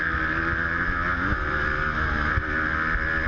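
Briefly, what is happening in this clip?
Honda dirt bike engine revving up and falling away again and again as the rider works the throttle and gears, with a steady rush of wind on the helmet-mounted microphone.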